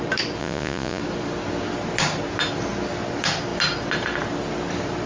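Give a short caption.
Hand hammer blows on a red-hot 25 mm steel bar laid over a hot-cut hardy in the anvil, cutting the bar off as it is turned around the cutter. About eight sharp metallic strikes come at irregular spacing, several in quick pairs, some with a brief ring after them, over a steady hum.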